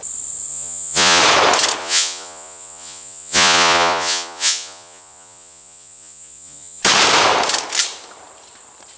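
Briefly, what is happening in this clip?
Franchi SPAS-12 12-gauge shotgun firing low-recoil rifled slugs in pump-action mode.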